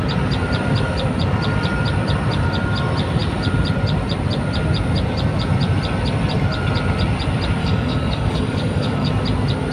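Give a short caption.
Steady low outdoor rumble.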